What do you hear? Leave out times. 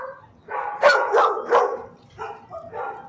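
Dog barking repeatedly in short bursts.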